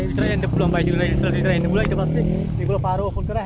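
A motorcycle engine running steadily under a man's talk, dying away about two and a half seconds in.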